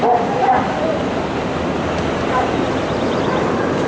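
An animal's two short calls, about half a second apart, over a steady background hiss.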